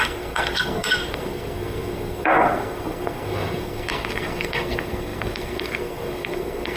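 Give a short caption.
A metal utensil clinking and tapping against a glass bowl while softened butter is mixed into grated parmesan.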